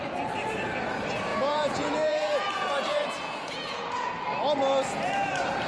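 Crowd of spectators and coaches talking and calling out in a large gym hall: many voices overlapping, with louder shouted calls about one and a half seconds in and again near the end.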